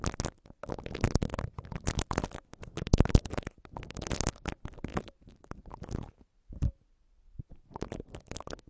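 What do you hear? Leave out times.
Spiky silicone ear-pick brush rubbed and twisted on the metal mesh grilles of a stereo X/Y microphone, right on the capsules, making a dense run of scratching clicks.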